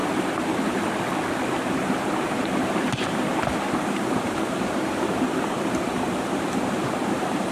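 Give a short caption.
Shallow rocky stream rushing steadily over stones, with a few sharp knocks.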